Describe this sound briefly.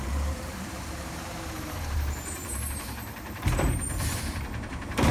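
Front-loading recycling truck working its front-mounted automated cart arm: the engine runs and revs up to drive the hydraulics while the arm lifts, tips and lowers a plastic recycling cart, with repeated clanks and bangs as the cart and its contents hit metal.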